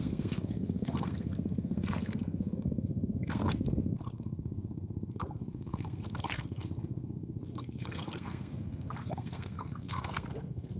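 A hand digging and scooping in wet sand under shallow seawater, with small irregular splashes and drips, as he digs out a buried clam. A steady low rumble runs underneath, dropping a little about halfway through.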